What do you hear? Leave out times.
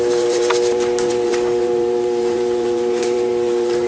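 Steady electrical hum made of several even, unchanging tones, with a few light clicks and rustles from hands handling small items on a workbench.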